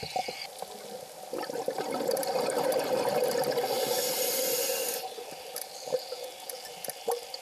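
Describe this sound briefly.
Scuba diver breathing through a regulator underwater.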